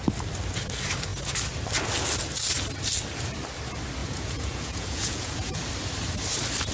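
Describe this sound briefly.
Gloved hand scraping and clawing through loose soil around a buried glass bottle.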